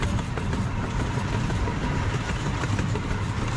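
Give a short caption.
A miniature park train heard from its passenger car while running: a steady low rumble of the train and its wheels on the track, with a thin steady whine.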